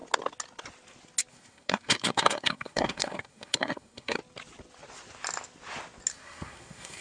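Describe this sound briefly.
Hand work on a loosened carbon-fibre side splitter under a car: irregular clicks, rattles and scraping of the panel and its screws.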